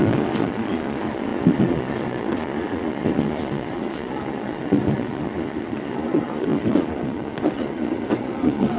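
Cabin of a JR Central 373 series electric multiple unit running along the line. It makes a steady running noise of wheels on rail, with a few irregular clicks as the wheels cross rail joints.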